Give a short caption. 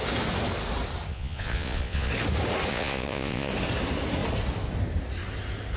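Small waves washing up onto a sandy shore and drawing back, the surf swelling and fading, with wind buffeting the microphone in a couple of low thuds.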